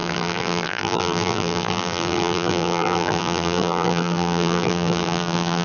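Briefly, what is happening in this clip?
Pond-side outdoor ambience: a steady high insect trill over a low steady hum.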